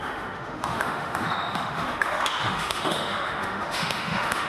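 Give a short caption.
Table tennis ball being hit back and forth in rallies: quick sharp clicks as the plastic ball strikes the rubber paddles and bounces on the table, repeating throughout.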